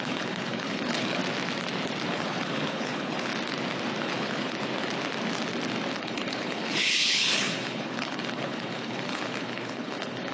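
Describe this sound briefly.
Steady light rain falling on wet city pavement, with fine scattered drop ticks.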